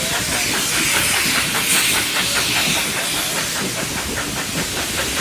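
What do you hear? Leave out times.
Steam-hauled passenger train running at speed, heard from a carriage window: a steady rush and hiss of travel with wheels clattering on the rails.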